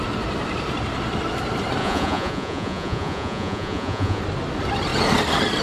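Axial SCX10 Pro RC rock crawler's electric motor and drivetrain whining steadily as it crawls, with a louder rush of noise about five seconds in.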